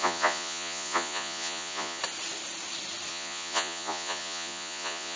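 Tomato, mint and spice masala sizzling in a nonstick kadai while a wooden spatula stirs it, with irregular sharp taps and scrapes of the spatula against the pan.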